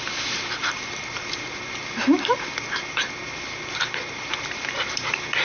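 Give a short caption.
White puppy play-biting a person's hand.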